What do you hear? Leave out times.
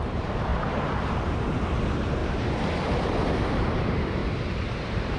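Sea surf breaking and washing up the shore, with wind buffeting the microphone.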